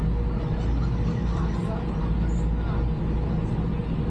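Steady low drone and hum of a fast passenger ferry's engines, heard from inside the enclosed passenger cabin.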